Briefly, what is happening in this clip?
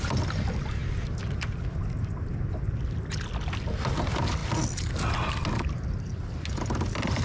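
Kayak on the water.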